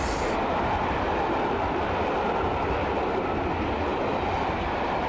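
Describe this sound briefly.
A passenger train rolls past close by at speed: Class 67 diesel-electric 67019 hauling the Peppercorn A1 steam locomotive 60163 Tornado and its coaches, a loud steady rush of wheels on rail.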